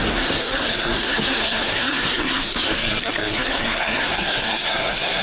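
Bow-mounted electric trolling motor running steadily, with a thin high whine.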